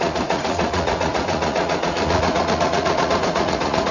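CNY E960 computerized embroidery machine stitching a design: a rapid, even run of needle strokes over a steady motor tone.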